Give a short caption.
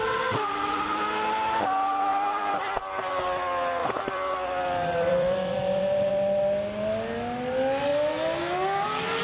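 Formula 1 car engines screaming at high revs as the cars run by. Early on the pitch climbs and drops sharply with each quick upshift.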